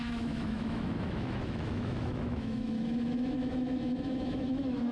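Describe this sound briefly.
Traxxas Aton quadcopter's motors and propellers buzzing in flight: a steady hum that rises and falls a little in pitch several times as the drone manoeuvres.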